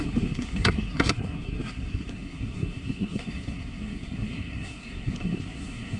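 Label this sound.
strap harness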